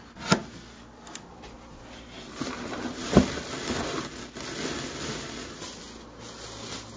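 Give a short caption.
Cardboard packaging being opened and handled: the box and its flaps rub and scrape, with sharp taps and knocks.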